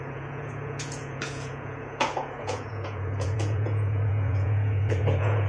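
Mustard oil heating in an aluminium pressure cooker over a gas burner: an even hiss under a steady low hum, with scattered faint crackles and ticks, the sharpest a little over one and a half seconds in. The hum grows louder about two and a half seconds in.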